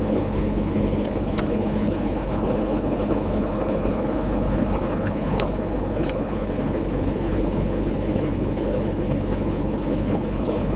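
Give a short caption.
Bobcat skid steer's diesel engine idling steadily.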